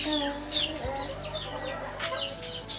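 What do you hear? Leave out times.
Birds chirping.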